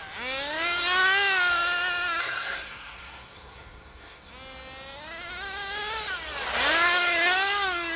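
HPI Rush Evo nitro RC truggy's small two-stroke glow engine revving hard as it drives, its high whine rising and falling with the throttle. It fades off into the distance, comes back and passes close by near the end, the pitch dropping as it goes past.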